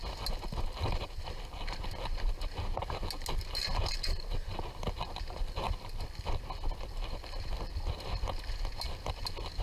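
Mountain bike being ridden along a dirt trail: a steady low rumble with frequent clicks and rattles from the bike jolting over bumps, and a cluster of sharper clicks about three and a half seconds in.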